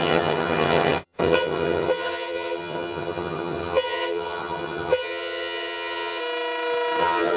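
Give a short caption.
A run of Indian Railways locomotive horns. First comes the rumble of a passing electric locomotive.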